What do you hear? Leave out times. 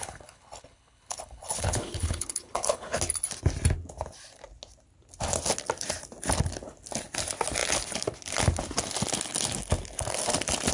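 Clear plastic shrink wrap being torn and crinkled off a cardboard trading-card box, in irregular crackly bouts with short pauses between them.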